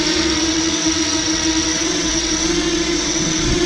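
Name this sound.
drone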